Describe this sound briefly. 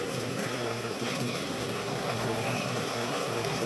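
Steady room noise, a constant hiss, with a few faint, short high chirps scattered through it.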